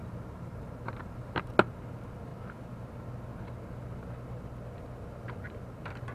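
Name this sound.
fishing tackle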